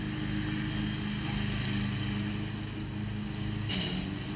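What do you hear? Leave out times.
Grillo FX27 front-deck ride-on mower running steadily as it mows grass, its engine holding an even pitch.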